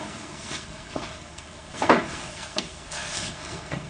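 A few short clunks and clicks of parts and tools being handled on the engine, the sharpest knock about two seconds in; the engine is not running.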